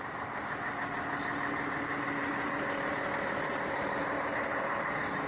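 Scania 113H truck's diesel engine idling steadily, growing slightly louder toward the end.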